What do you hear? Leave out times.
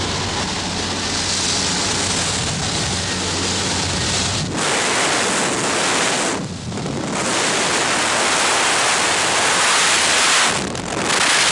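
Jump plane's engine droning with wind rushing past the open door.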